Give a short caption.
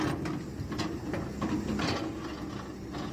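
Caterpillar hydraulic excavator working as it digs.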